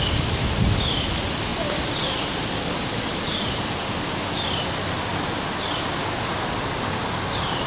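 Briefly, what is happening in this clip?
An insect chorus: a steady high-pitched drone.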